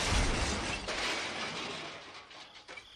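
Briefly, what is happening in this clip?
Small engine running, broken by abrupt cuts between clips.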